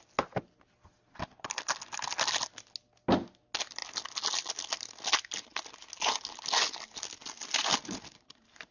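Plastic shrink-wrap torn and crinkled off a hockey card box, then a foil card pack crinkled and torn open, in quick irregular crackles. There is a single sharp knock about three seconds in.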